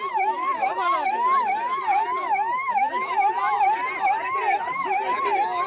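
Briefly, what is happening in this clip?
Police vehicle siren in a fast yelp.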